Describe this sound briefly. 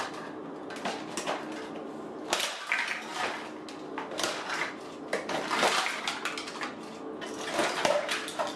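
A plastic vacuum cleaner body being broken apart: a string of cracks, snaps, knocks and rattles as the casing is hammered and wrenched apart by hand and loose pieces clatter on a concrete floor.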